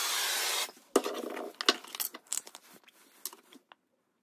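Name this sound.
gas torch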